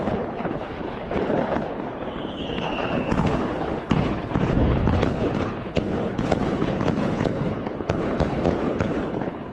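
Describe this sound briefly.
Fireworks going off in a dense, continuous barrage of bangs and crackling pops.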